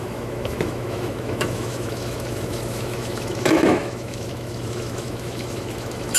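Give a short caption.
Metal tongs clinking against a square metal pan as oxtails in gravy are turned.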